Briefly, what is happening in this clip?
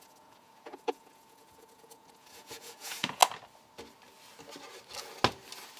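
Cable ties being pulled tight and trimmed on wiring inside a bench power supply's metal case, heard as scattered small clicks and rattles.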